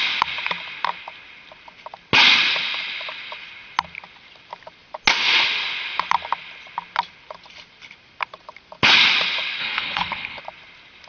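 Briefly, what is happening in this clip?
Rifle shots on a firing line.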